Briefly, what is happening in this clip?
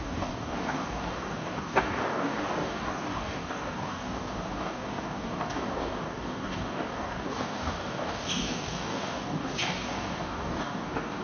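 Automatic soldering robot and factory machinery running steadily.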